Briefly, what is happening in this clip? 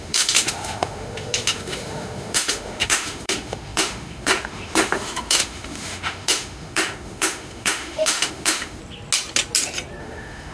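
Hand hammer striking a red-hot steel blade blank, cut from a tractor plough disc, on a steel post anvil.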